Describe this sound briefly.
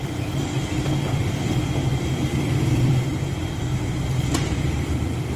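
Gas-fired bread oven running with a steady low rumble, with a couple of faint light clicks.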